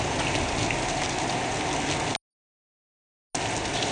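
Heavy thunderstorm rain falling steadily, an even hiss. A little over two seconds in, a sharp click and the sound cuts out completely for about a second before the rain comes back.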